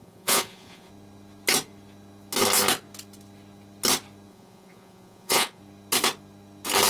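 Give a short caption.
High-voltage arcing from two microwave oven transformers wired in parallel, at about 4,200 volts, as the probe is touched to the components of a sound card.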